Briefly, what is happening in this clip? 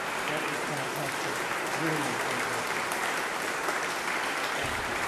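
Audience applauding steadily after a chamber performance.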